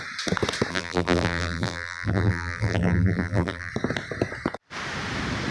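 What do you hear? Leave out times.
Typhoon wind and heavy rain rushing and buffeting against a phone microphone.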